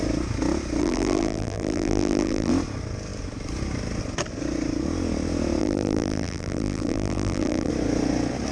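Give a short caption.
Dirt bike engine running under load while riding a trail. The throttle opens and closes so the engine note rises and falls.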